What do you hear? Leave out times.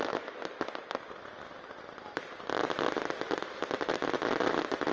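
An aerial fireworks display: sharp shell bursts coming faster and faster, building into a dense, continuous crackling barrage, the closing finale of the show.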